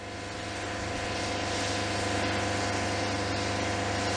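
Generator set of a passenger coach running steadily: an even hum with several steady tones, coming up in the first second or so. It powers the coach's air conditioning.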